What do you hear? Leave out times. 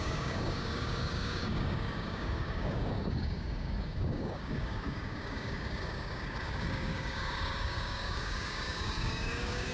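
Wind rushing over the microphone while riding a KTM Freeride E-XC electric enduro bike.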